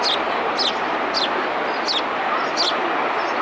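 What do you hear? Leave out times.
Steady wash of surf breaking on a sandy beach.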